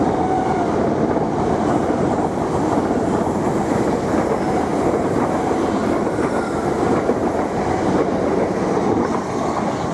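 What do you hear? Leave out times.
Southern Class 377 electric multiple unit running past close by along the platform.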